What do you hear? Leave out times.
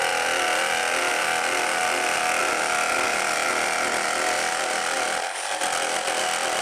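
Bosch GST 65 BE jigsaw running and sawing through solid wood about 1.5 inches thick: a steady buzz of the blade's strokes.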